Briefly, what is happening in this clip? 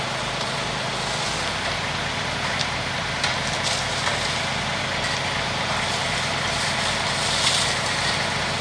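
Fire engine running steadily, with a few crackles from the burning building.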